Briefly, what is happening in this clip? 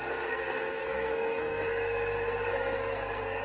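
Sound-fitted OO gauge model diesel locomotive playing its engine sound through its small speaker: a steady drone whose pitch shifts a few times.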